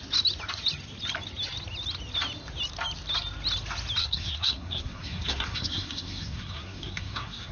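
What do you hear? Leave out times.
A brood of ducklings peeping continuously, many short high peeps overlapping.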